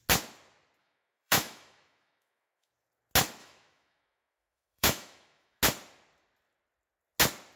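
Revolver firing six shots at an uneven pace, each a sharp crack with a short echoing tail.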